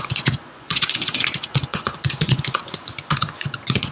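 Typing on a computer keyboard: a quick run of keystroke clicks, with a short pause just under a second in.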